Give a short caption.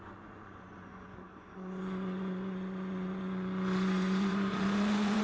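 Loud tuned BMW N55 turbocharged straight-six in a 135i pulling hard. Its note climbs sharply through the gears.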